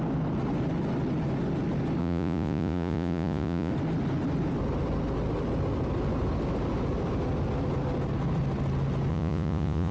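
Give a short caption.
Helicopter in flight heard from inside the cabin: loud, steady rotor and engine drone.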